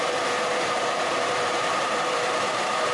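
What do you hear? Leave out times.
Blown film extrusion line running: steady machine noise, an even hiss with a constant tone, holding the same pace throughout.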